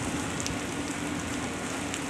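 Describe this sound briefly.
Heavy rain falling steadily on trees and a waterlogged turf ground, an even hiss with no let-up.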